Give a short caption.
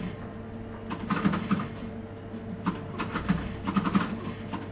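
The Sopranos pinball machine in play.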